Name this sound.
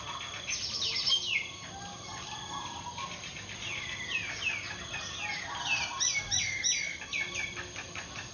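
myna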